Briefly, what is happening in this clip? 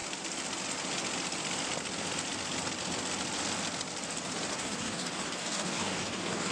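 Combine running steadily at speed with its Drago 8-row 30-inch corn head engaged: a constant mix of engine noise and the clatter of the header's gathering chains and driveline.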